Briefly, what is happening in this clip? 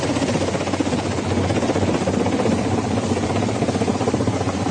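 Loud rushing air and engine noise from a jet-powered wing in flight, in several cut-together shots that change level abruptly.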